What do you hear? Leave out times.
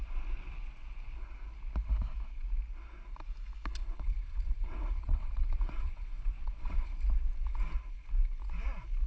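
Wind buffeting the rider's camera microphone with a heavy, uneven rumble, over the rattle and clatter of a Santa Cruz Nomad mountain bike descending a rough trail at speed. Irregular knocks and clicks come through as the tyres and suspension hit rocks and roots.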